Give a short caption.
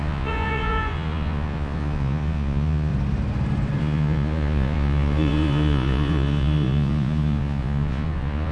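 Busy city street traffic.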